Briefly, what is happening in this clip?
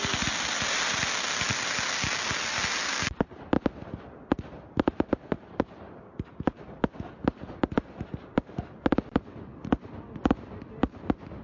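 Fireworks display.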